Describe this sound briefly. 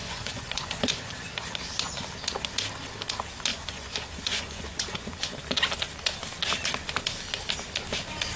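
A plastic spatula stirring thick brownie batter in a plastic bowl: irregular scraping and clicking against the bowl's sides as flour and cocoa are worked in.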